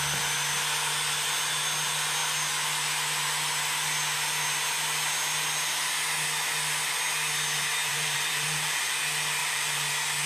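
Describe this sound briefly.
Angle grinder running continuously and grinding the rust and pitting off a steel hatchet head: a steady motor hum under a constant hiss of abrasive on metal.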